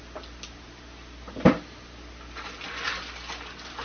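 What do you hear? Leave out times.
Cardboard box and packaging being handled as an aquarium LED light fixture is unpacked.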